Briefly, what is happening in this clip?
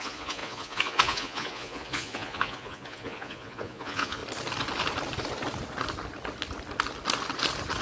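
Bicycle rolling over a rough gravel track: tyres crunching on loose stones and the bike rattling, with many irregular sharp clicks and knocks.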